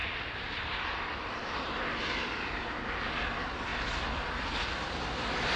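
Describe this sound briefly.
The Bathurst Bullet diesel passenger train passing close by.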